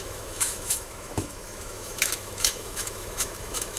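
Tuna steaks sizzling in a hot oiled frying pan, with a run of short crunching clicks from a hand salt-and-pepper grinder being twisted over the pan.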